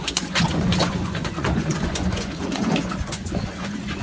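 Short knocks and clicks from a just-landed red grouper being handled aboard a boat, over a steady low hum.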